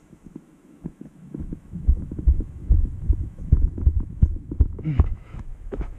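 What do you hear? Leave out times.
Footsteps and body-worn camera movement while walking down a dirt trail.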